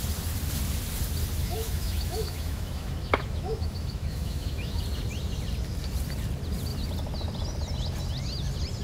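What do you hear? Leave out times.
Outdoor ambience of birds chirping, many short high calls, over a low steady rumble.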